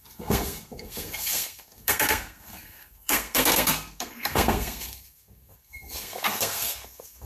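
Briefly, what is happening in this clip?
Irregular wooden knocks and thuds as a new wooden rocker is worked onto the glued leg pegs of a rocking chair, with handling noise between the strikes.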